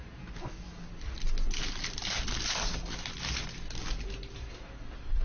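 Foil wrapper of a 2018 Topps WWE Undisputed trading-card pack being torn open and crumpled by hand: crisp crinkling of the foil, loudest about one and a half to two and a half seconds in.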